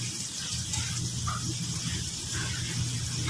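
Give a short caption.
Butter melting and sizzling in oil in a frying pan. A slotted metal spatula stirs it, scraping and clicking against the pan several times.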